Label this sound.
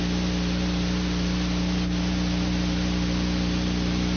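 recording noise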